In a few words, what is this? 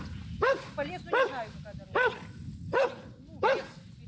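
dog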